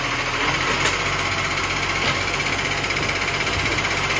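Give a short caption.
Side-loader garbage truck running while its hydraulic arm lifts and tips a wheelie bin into the hopper.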